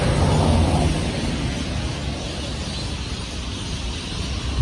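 A van drives past close by on a street, loudest in the first second, leaving a lower steady traffic rumble.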